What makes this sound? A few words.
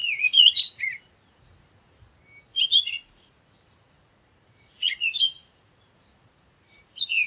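songbird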